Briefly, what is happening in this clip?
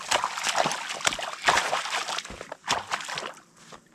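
A hooked asp thrashing and splashing in the shallows at the water's edge as it is landed by hand.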